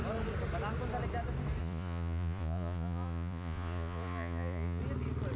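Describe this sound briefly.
Steady low rumble of a motor vehicle engine running close by, with people talking indistinctly over it.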